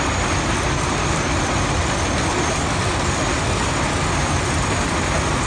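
TerexFinlay J-1170 jaw crusher and C-1550 cone crusher running together while crushing rock: a steady, dense machinery din of engines, crushers and conveyors, with a faint thin high whine over it.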